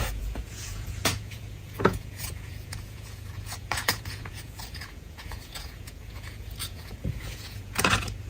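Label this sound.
trading cards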